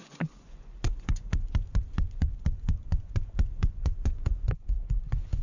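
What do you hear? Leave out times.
Steel tape measure being pushed and worked inside a hollow log, its blade scraping and rattling against the wood among dry leaves.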